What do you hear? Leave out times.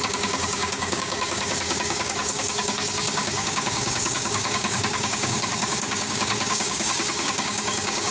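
Kumar piston pump running steadily, driven by an electric motor through a V-belt, with a fast even mechanical clatter. This is the abnormal pump noise being diagnosed, to be traced to the pump's oil, the belt, the on/off valves or the set pressure.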